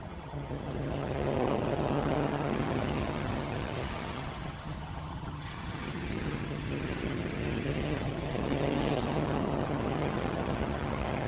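Ocean surf breaking and washing up the beach, swelling twice with the waves, with wind buffeting the microphone underneath.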